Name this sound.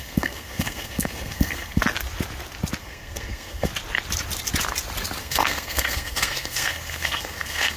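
footsteps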